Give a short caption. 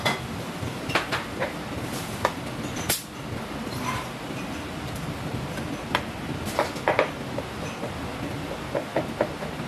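Kitchen clatter: irregular clinks and knocks of utensils and dishes over a steady background kitchen noise.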